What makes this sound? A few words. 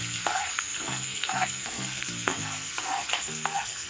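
frying food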